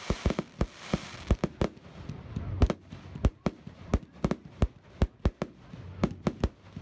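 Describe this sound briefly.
Fireworks display.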